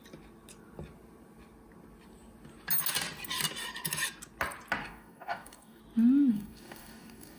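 Metal tongs scraping and clicking against the pan as a piece of chicken is pulled up through melted cheese: a dense run of scrapes and clinks about two and a half seconds in, then two single clicks. Near the end comes a short hummed "mm" from a person.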